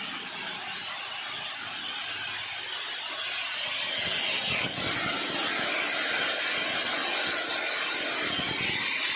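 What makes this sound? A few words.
spiral seed grader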